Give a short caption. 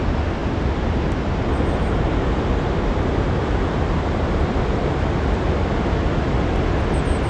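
Steady, even rush of a mountain river flowing over rocks, with no break.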